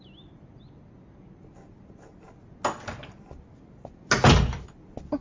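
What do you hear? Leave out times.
A door in a quiet room.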